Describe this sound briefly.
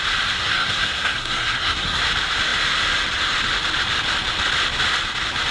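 Steady wind rush over a motorcycle-mounted camera at motorway speed, with the motorcycle's engine running underneath at constant speed.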